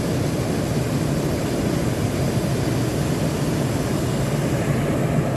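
Hot-air balloon's propane burner firing: a loud, steady roar that cuts off abruptly near the end.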